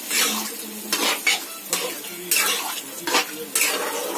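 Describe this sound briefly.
Steel spatula stirring and scraping chickpeas through a chicken curry in a black kadai, in repeated uneven strokes, with the curry sizzling underneath.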